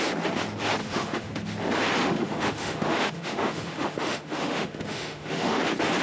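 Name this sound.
footsteps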